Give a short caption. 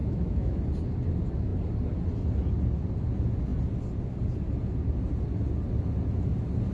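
Passenger ferry's engines running with a steady, loud low rumble, heard from the open upper deck with wind noise mixed in.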